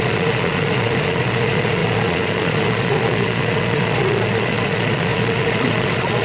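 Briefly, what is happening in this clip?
Steady drone of site machinery running continuously, with several unchanging low tones and no change in speed.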